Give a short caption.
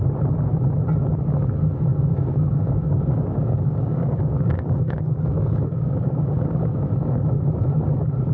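Steady low wind rumble buffeting the action camera's microphone while riding a bicycle along a dirt path, with a few faint ticks now and then.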